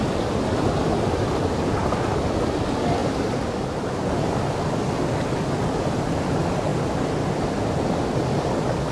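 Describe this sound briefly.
Waterfall pouring steadily, a constant even wash of water noise.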